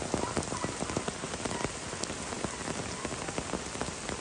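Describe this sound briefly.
Heavy downpour: steady rain with dense patter of drops hitting surfaces.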